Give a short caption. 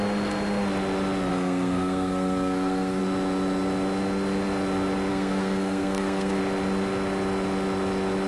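Brushless electric motor and propeller of an FPV model plane humming steadily, heard through the onboard video transmitter's audio.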